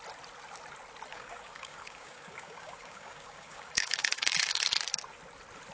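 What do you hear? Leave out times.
Steady rush of flowing river water.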